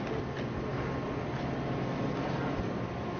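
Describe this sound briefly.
Food-packing conveyor machinery running: a steady mechanical hum with a thin high tone and a few light ticks.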